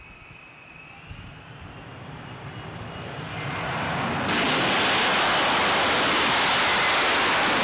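F-35B Lightning II's Pratt & Whitney F135 turbofan taking off and climbing away. A high engine whine over a low rumble builds over a few seconds, and from about four seconds in it becomes loud, steady jet noise that holds to the end.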